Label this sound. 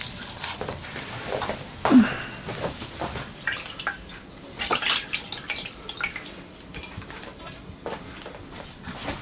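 water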